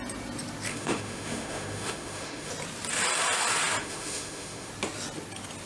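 Kitchen knife cutting through the crisp baked crust of a flan: a short rasping scrape of about a second, a little past the middle. A light click from the blade comes about half a second in and again near the end.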